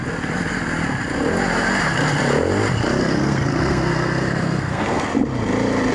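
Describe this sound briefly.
Dirt bike engine idling.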